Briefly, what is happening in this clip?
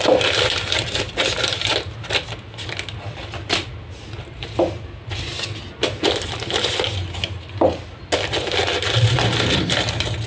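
Small paper mystery packets being crinkled, unfolded and torn open by hand, in irregular rustles and tears with a few sharp clicks.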